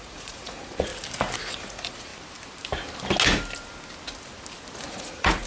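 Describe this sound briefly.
Wooden spoon stirring a thick, sticky flour halva with melting cheese in a stainless steel pot: scattered soft scrapes and clicks against the pot.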